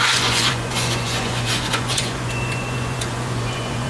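Paper rustling as planner stickers and a sticker sheet are handled on the page: a few short rustles, the loudest in the first half-second and two more around two seconds in. A steady low hum runs underneath.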